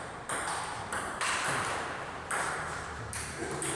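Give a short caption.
Table tennis ball clicking off the paddles and table.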